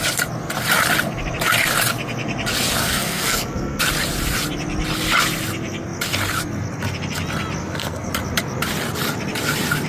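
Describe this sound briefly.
Irregular scraping and knocking strokes, as of hand work with tools or materials, over a low steady hum.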